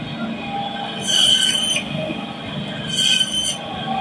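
Meat band saw running with a steady whine and screeching twice in bursts of under a second, about a second in and again about three seconds in, as chunks of boal fish are pushed through the blade.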